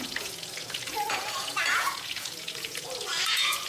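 Catfish pieces frying in hot oil, a steady sizzle, with a few sharp knocks of utensils against the pan or bowl.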